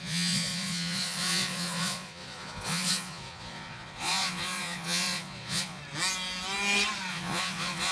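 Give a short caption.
Small two-stroke gas engine of a 1/5-scale Redcat RC car, revved up and let off again and again as it laps a loose dirt track. Its buzzing note keeps rising and falling.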